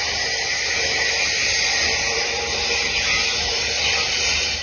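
Steady high hiss of outdoor background noise, cutting off abruptly just before the end.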